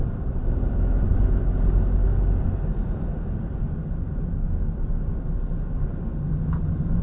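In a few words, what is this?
truck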